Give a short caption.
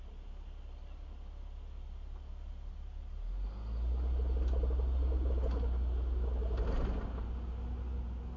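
Car engine and road rumble heard from inside the cabin.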